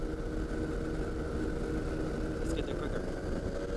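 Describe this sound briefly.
The Rotax 912 engine and pusher propeller of a P&M Quik flexwing microlight drone steadily in cruise, mixed with heavy wind rush on an open-cockpit microphone.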